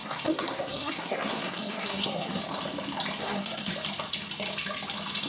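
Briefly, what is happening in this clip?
Water poured from a plastic watering can into a potted plant's soil.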